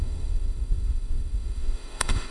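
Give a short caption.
A golf club strikes the ball from the fairway.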